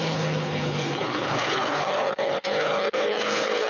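MotoGP racing motorcycle's four-cylinder engine, its note falling as it slows over the first second, then climbing steadily as it accelerates again.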